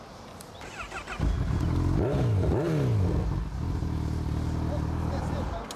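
Honda CB1000R's inline-four engine comes in abruptly about a second in. It is revved a couple of times with rising and falling pitch, then runs steadily until it stops just before the end.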